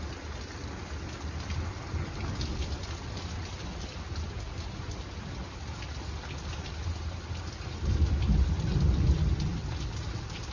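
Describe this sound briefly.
Steady rain with rolling thunder from nearby lightning strikes.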